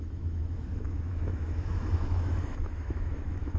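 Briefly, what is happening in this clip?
Wind buffeting the microphone of a bicycle-mounted camera while riding, a steady low rumble.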